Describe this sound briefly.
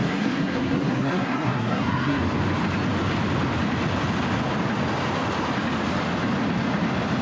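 Florida East Coast Railway intermodal freight train passing close by: a loud, steady rolling noise of loaded freight cars and steel wheels on the rails that keeps up without a break.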